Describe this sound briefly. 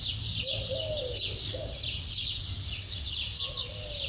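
Many small birds chirping continuously in a rapid, dense chatter.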